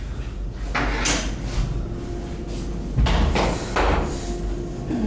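Belt buckle clinking and clothing rustling as a man unfastens and pulls out his trouser belt. Sharp clicks come just over half a second in and twice around the middle, over a faint steady hum.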